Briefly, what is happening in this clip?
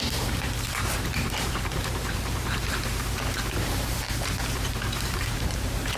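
Scattered light clicks and taps as a MacBook Pro logic board, with the MagSafe board still attached, is worked loose and lifted out of its aluminium case, over a steady low hum.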